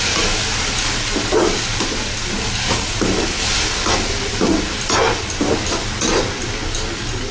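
Spatula stirring and scraping a thick tomato and carrot chutney around a nonstick kadai, in irregular strokes about once a second, over a low sizzle of frying. The mixture is frying down with its water cooked off.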